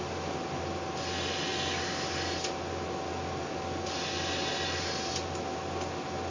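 Cordless drill/driver running in two short trigger pulls of about a second and a half each, a high whine, driving screws into 2x4 framing studs; each run ends with a small tick.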